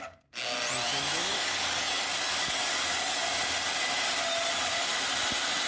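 Portable bandsaw (Porta-Band) cutting through a coiled helix of steel bar clamped in a vise. A short run stops briefly near the start, then the motor starts again with a rising whine and runs steadily at full speed as the blade saws through the coils.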